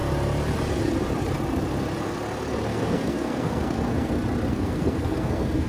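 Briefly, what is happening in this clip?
Four-wheeler ATV engine running steadily as it is ridden along.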